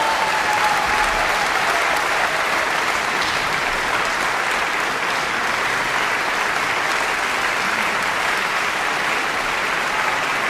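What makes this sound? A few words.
applause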